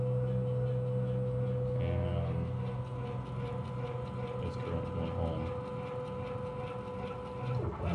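Stepper motor driving an axis of a CNC-retrofitted Bridgeport mill at a steady speed during its homing cycle, a steady whine that stops sharply about seven and a half seconds in.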